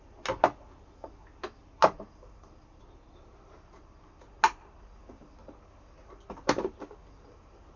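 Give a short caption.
Sharp plastic clicks and knocks, more than a dozen at irregular intervals, as circuit breakers and the front cover of a small plastic consumer unit are handled and snapped into place.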